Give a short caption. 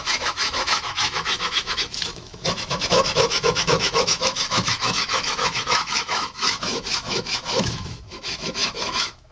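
Hand scraper dragged in rapid strokes over the weathered wood of a beehive super, scraping off old paint, with a few brief pauses.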